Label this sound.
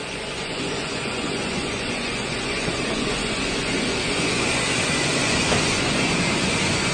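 steam locomotive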